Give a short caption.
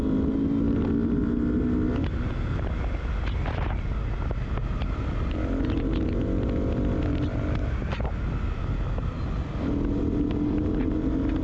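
Yamaha R15M's 155 cc single-cylinder engine pulling hard under way, its note climbing in pitch in three long pulls with easier stretches between, over heavy wind noise on the microphone.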